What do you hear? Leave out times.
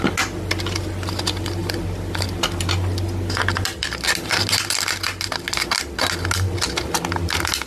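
Scissors snipping through a stiff plastic blister pack, and the clear plastic crinkling and crackling as it is pulled open.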